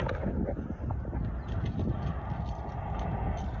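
Steady low outdoor rumble picked up by a wired earphone microphone, with a few short clicks right at the start.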